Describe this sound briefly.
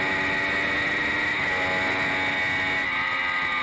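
Triumph Daytona 675 inline three-cylinder sports bike at racing pace, heard close to its exhaust silencer, the revs rising and falling again and again as it accelerates and brakes, over a steady rush of wind.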